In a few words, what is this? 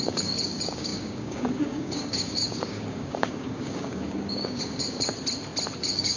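cricket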